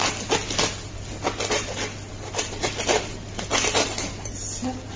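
Knife sawing through the crust of a freshly baked pretzel bun: a quick, irregular run of short, crackling crunches.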